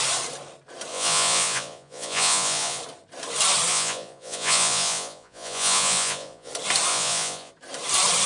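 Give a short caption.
Knit carriage of a Silver Reed punchcard knitting machine pushed back and forth across the needle bed, knitting plain stockinette rows.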